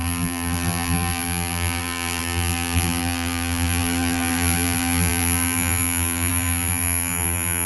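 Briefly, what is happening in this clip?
Compass 7HV Ultimate electric RC helicopter in flight: a steady motor whine over the hum of the rotor, swelling as it sweeps past.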